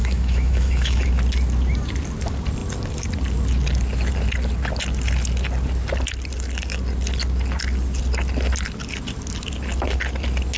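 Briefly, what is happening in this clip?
Close-miked mukbang eating: chewing and biting grilled chicken and raw greens.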